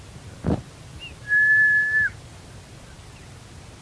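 A single whistle held on one steady high pitch for almost a second, about one and a half seconds in, preceded by a short rising chirp and a soft knock, over near silence.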